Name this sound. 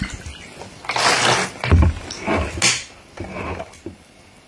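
pouring water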